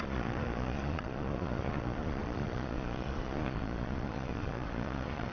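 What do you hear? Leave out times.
Steady rumble of a New York City subway train running on elevated track, heard from a distance among outdoor city noise.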